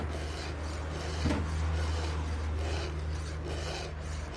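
A hand file rasping across the cutters of a Husqvarna 572XP chainsaw chain in repeated strokes, a little under a second apart, as the chain is sharpened. A sharp knock about one and a half seconds in, over a steady low hum.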